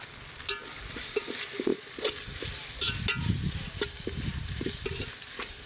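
A spoon stirring and scraping through sautéed tomato-and-onion masala in a metal pot, knocking and clinking against the pot's side again and again, with a light sizzle of the frying. It is stirring in curry leaves that have just been added.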